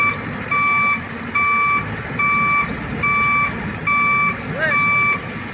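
Vehicle back-up alarm beeping steadily, a little more than one beep a second, each beep under half a second long, over the low rumble of a running engine.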